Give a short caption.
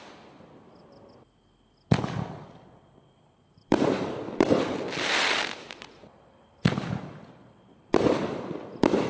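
Brothers Pack'N Heat six-inch double-break canister shells firing and bursting in succession.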